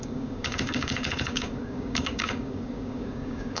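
Computer keyboard keys tapped in a quick run of about ten presses in a second, then two more taps and a last single one, over a quiet room hum.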